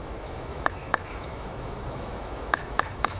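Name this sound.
wood gouge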